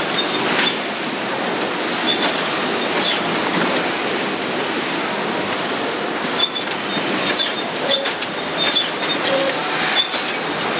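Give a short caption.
Sorma FLW-150 flowpack machine running at production speed: a steady mechanical clatter with frequent sharp clicks.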